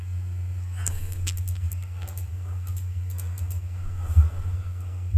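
A steady low electrical hum on the recording, with scattered faint computer mouse clicks and a couple of soft thumps.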